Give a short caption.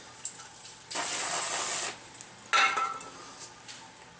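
Paper towel rustling and rubbing as small brake parts are wiped clean in gloved hands.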